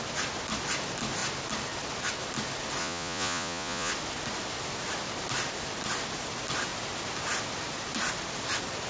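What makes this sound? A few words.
keyboard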